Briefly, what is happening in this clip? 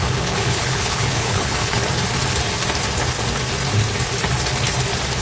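Sliced onions and chopped tomato frying in oil in a kadai, a steady sizzle.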